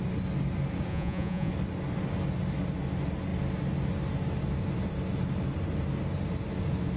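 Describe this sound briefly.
Cabin drone of a Cessna 400 Corvallis in flight: its turbocharged Continental TSIO-550 six-cylinder engine and propeller running at a steady cruise power, heard from inside the cockpit with airflow noise.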